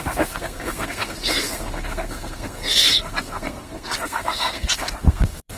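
Skye Terrier puppies panting faintly in short breathy bursts, with two soft thumps a little over 5 seconds in.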